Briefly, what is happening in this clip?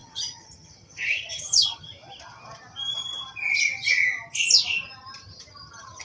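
Songbirds calling.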